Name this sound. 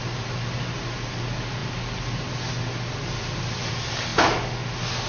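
sword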